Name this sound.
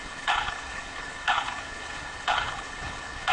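ticking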